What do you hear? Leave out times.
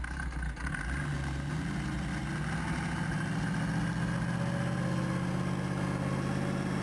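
Chrysler 318 small-block V8 of a homemade articulated 4x4 tractor running, its pitch rising and falling as it is revved up and eased off while the tractor plows snow.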